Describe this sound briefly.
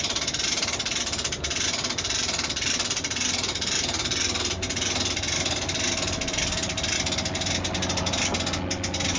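A Kommander stand-up jet ski being winched up a metal loading ramp into a van.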